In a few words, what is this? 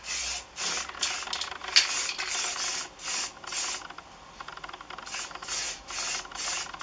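spray can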